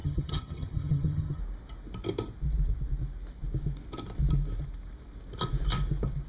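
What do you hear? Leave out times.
Light, irregular metal clicks and ticks of a homemade C-clamp valve spring compressor being screwed down and worked against a motorcycle cylinder head's valve springs to free the split keepers, over a low hum.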